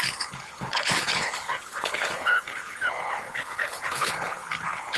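An American Staffordshire terrier panting in quick, irregular breaths, with a few short whimpers.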